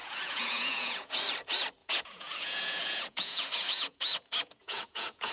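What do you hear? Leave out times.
Cordless drill driving screws into timber in repeated short bursts, its motor whine rising and falling with each pull of the trigger.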